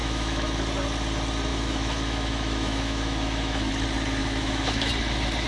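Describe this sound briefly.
Kubota B2420 tractor's three-cylinder diesel engine running steadily at a constant pitch while its backhoe digs into soil.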